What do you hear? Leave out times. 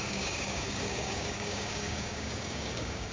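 Road vehicles passing close by: a car.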